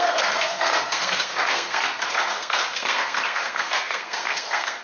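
Audience applauding, many hands clapping at once, as the tune ends.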